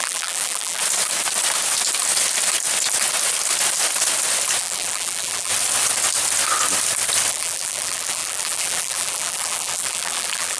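Steady rain falling, heard from under a porch roof, with many single drops ticking close by.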